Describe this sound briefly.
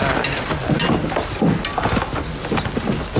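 Scattered footsteps, knocks and light clinks from a group of warriors moving about with shields and weapons.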